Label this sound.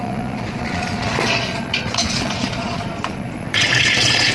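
pouring water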